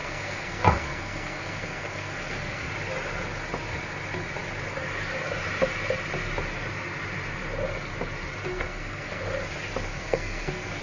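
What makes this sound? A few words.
frying meat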